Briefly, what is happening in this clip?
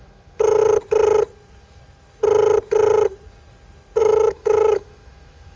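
Mouth mimicry of an old landline telephone.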